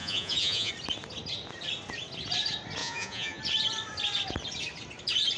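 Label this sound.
budgerigar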